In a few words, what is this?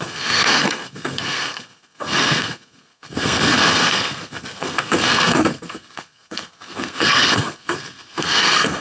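boat hull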